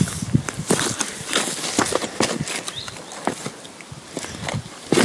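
Footsteps on loose stone rubble, an irregular series of crunches and knocks.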